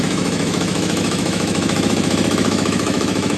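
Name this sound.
motorcycle engine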